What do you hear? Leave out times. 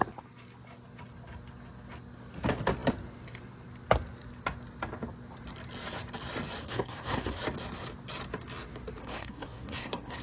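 Metal tools and parts being handled during work on a car engine.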